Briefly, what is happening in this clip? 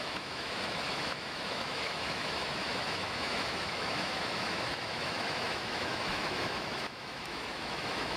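River water rushing over boulders through shallow rapids, a loud steady rush with a few brief dips.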